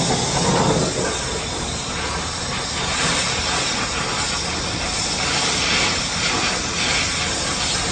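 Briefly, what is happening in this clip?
Gas torch flame hissing steadily as it heats steel rod for bending into chain links in a jig.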